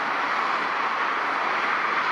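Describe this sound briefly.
Steady, even rushing noise of distant traffic, with no distinct engine whine or tone standing out.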